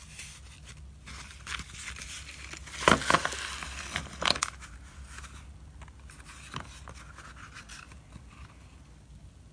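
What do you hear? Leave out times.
Slate pencils and their cardboard box being handled: faint clicks and scrapes.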